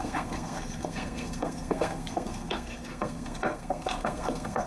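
Thick sour cream and cream cheese being stirred together in a ceramic bowl: soft stirring with irregular sharp knocks of the utensil against the bowl, two or three a second from about one and a half seconds in.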